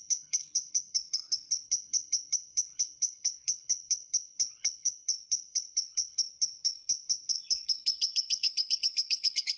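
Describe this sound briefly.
Fischer's lovebird calling.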